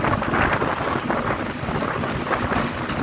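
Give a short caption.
Class 33 diesel locomotive running with its train at speed, its engine under a steady rush of wind buffeting the microphone held out of the carriage window.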